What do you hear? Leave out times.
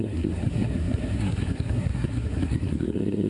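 Suzuki SV1000S's V-twin engine, fitted with a Yoshimura exhaust, running at low revs while the bike crawls through traffic.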